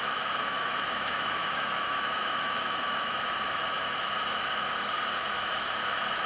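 A vehicle engine idling steadily, with a constant high-pitched whine over the running.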